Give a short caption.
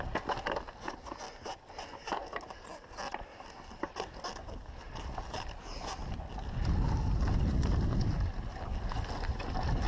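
Mountain bike riding down a dirt forest singletrack: frequent sharp clicks and rattles from the bike over the rough trail, over steady tyre noise.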